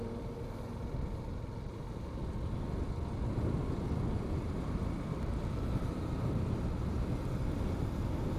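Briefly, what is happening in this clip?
Riding a motorcycle through road traffic: a steady low rumble of engine and road noise.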